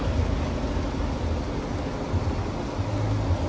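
Steady low hum and hiss of background room noise, with no distinct event; a faint low hum rises briefly about two and a half seconds in.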